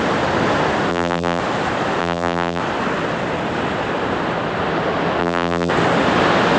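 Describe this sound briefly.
Small Gulf surf breaking and washing up a sandy beach, a steady wash that swells and eases with each wave.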